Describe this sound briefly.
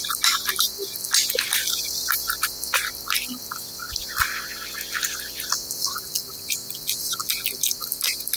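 A cat chewing wet food.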